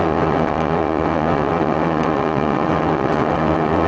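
Jet airliner cabin noise during the climb after takeoff: engines running and air rushing past the fuselage as a loud, steady noise, with several steady engine tones humming through it.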